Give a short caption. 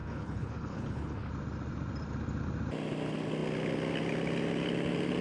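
Harley-Davidson Road King Special's V-twin engine with Vance & Hines slip-on exhausts running under way.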